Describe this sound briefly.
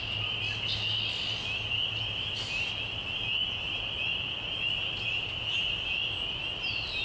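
Dense chorus of spring peepers, a steady high-pitched wall of overlapping peeps, with scattered short downward-sliding calls above it and a faint low rumble underneath.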